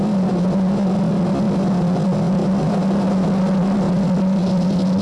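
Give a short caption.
Harsh noise: a loud, distorted, unbroken wall of noise over a steady low hum.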